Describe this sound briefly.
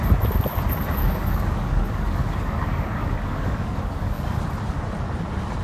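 Wind buffeting the microphone over a steady low rumble of vehicle and street traffic noise.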